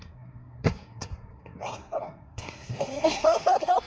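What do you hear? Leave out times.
A few sharp knocks early on.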